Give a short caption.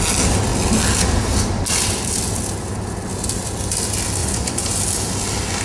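Short rustling scrapes of a hand rubbing and pressing masking tape against a wall.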